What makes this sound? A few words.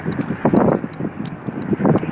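wind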